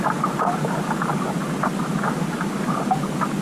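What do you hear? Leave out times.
Underwater ambience picked up by a camera submerged in a lake.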